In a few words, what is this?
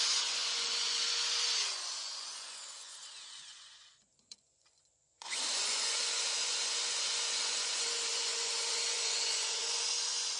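drill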